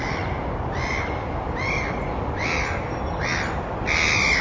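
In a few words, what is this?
gull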